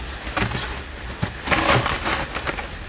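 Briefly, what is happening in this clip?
Scattered light knocks and rustles as cut wooden poles are laid and settled onto a stacked log wall, with footsteps shuffling in dry leaf litter.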